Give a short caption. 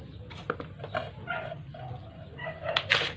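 Small electric motor of a motorized root-crop grater humming steadily.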